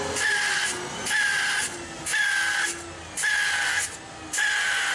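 Spray-plastic road-marking truck's thermoplastic spray guns hissing in regular surges, about one a second, each with a high, slightly falling whine, over a steadier machine noise.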